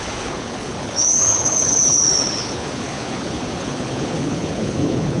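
Hazel grouse decoy call blown once: a single long, high, thin whistle of about a second and a half that dips at its end, over a steady background hiss.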